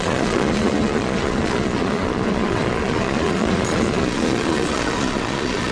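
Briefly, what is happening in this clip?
Freight train passing.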